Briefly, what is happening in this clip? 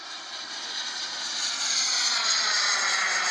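Radio-controlled model jet making a fly-by.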